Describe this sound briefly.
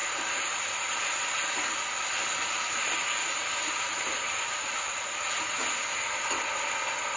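Soya chunks in a thick sauce sizzling steadily in a steel kadai on a gas burner as they are stirred with a metal spatula.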